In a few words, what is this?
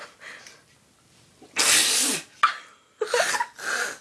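coughing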